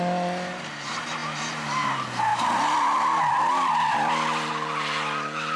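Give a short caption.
Rally cars driven flat out in turn: engines revving high and dropping back through gear changes, with tyres squealing and skidding as the cars slide sideways.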